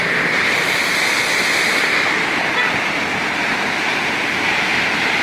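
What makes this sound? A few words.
waterfall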